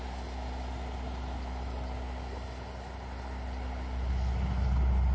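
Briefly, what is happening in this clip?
Diesel engines of heavy road-paving machinery and trucks running steadily at a distance.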